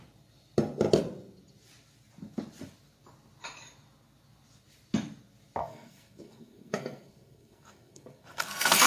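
Ceramic bowls being set down and moved about on a wooden board: a string of separate knocks and clinks, then a longer, louder clatter about eight and a half seconds in.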